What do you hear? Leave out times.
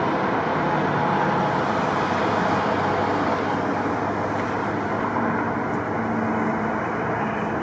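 Steady roadway traffic noise.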